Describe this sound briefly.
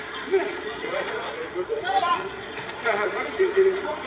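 Indistinct voices of men talking and calling at a distance across an open playing field, with a few faint clicks.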